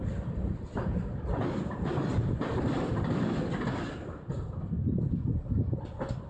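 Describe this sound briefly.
Union Pacific freight train's covered hoppers and tank cars rolling past close by, a loud rumble with wheels clacking over the rail joints.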